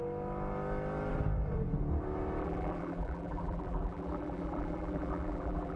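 Lamborghini Gallardo's V10 engine accelerating, heard from inside the cabin: its pitch rises, drops suddenly at an upshift about one and a half seconds in, then climbs again more slowly.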